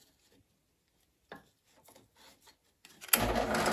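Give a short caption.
A few handling knocks and clicks.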